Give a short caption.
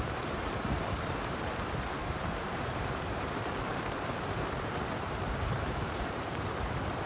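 Heavy rain of a thunderstorm falling steadily, a dense even hiss, with water dripping off a roof eave.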